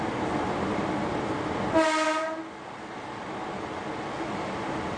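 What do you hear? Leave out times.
Steady running noise of a JR Kyushu electric train heard from the cab.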